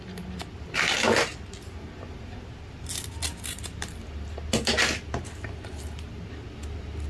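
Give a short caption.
Scissors snipping through the clear plastic film wrapper of a packaged red bean cake, with small crinkles and clicks of the wrapper being handled.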